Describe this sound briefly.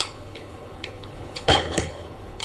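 Scattered light clicks and clinks of small metal tools being picked up and set down on a workbench.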